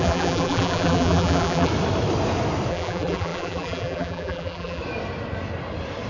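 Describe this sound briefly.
Freight train of enclosed autorack cars rolling past: a steady rumble and clatter of steel wheels on rail, swelling and easing in waves, with thin high squealing tones from the wheels running through it.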